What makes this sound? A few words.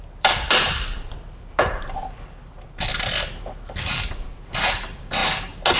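ratchet wrench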